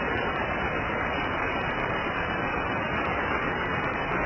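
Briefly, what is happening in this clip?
Steady hiss of an off-air analogue TV recording.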